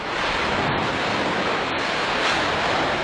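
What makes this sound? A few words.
rushing noise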